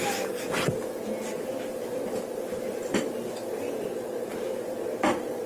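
Small-room tone with a steady hum, broken by three short knocks: a sharp one about a second in, a softer one near three seconds and another a little after five seconds.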